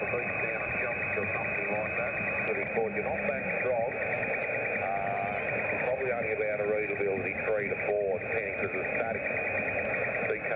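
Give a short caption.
Single-sideband voice from a distant amateur station coming through a Yaesu HF transceiver's speaker on the 80 m band, over steady band noise and hiss. The audio is narrow and thin, cut off sharply above about 2.7 kHz.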